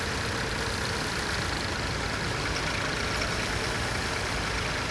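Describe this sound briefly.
Vintage tractor engine running steadily under load while pulling a plough through the field.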